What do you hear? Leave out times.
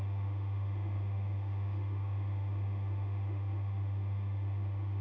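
Steady drone of a Beechcraft Super King Air 350's twin Pratt & Whitney Canada PT6A turboprops and propellers, heard inside the cockpit in flight. A strong low hum dominates, with fainter steady tones above it, and the level does not change.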